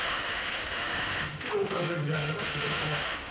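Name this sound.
camera shutter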